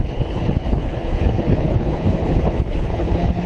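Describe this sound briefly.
Wind rushing steadily over the microphone of a touring motorcycle riding at road speed, with the engine's faint drifting hum beneath it.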